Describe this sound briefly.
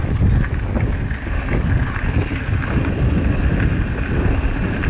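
Wind buffeting a GoPro microphone as a mountain bike rolls steadily along a gravel path, its 29-inch knobby Maxxis tyres crunching over the grit, with many small rattles and knocks from the bumps.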